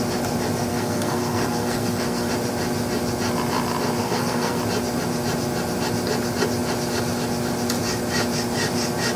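Hand checkering tool cutting lines into a walnut gunstock: faint, rapid, even scratching strokes of the cutter in the wood, plainer from about seven and a half seconds in. A steady low hum runs underneath.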